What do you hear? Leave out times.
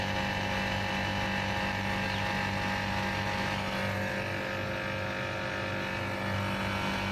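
Outdoor condenser unit of a Carrier split-type air conditioner running.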